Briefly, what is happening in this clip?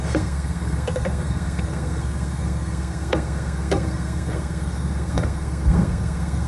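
A vehicle engine idling steadily with a low hum. Over it come a few sharp, separate clicks and taps as a long-reach lockout tool works inside a truck door that is wedged open with an air bag.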